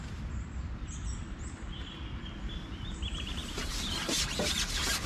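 Small birds chirping faintly over a low wind rumble. About three and a half seconds in, a run of rustling and scraping starts as a long fishing pole is picked up and shipped out.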